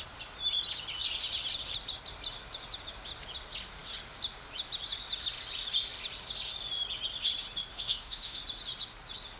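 A flock of small songbirds chirping continuously, many short overlapping chirps in a dense chatter.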